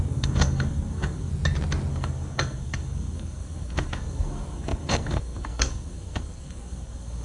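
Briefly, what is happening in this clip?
Irregular light metallic clicks and ticks from a small hand wrench working on the bearing-cap bolts of a Corken sliding-vane pump, over a steady low hum.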